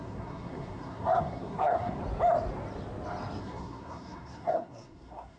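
A dog barking over a steady background hum of the town: three short barks about half a second apart in the middle, then one more near the end.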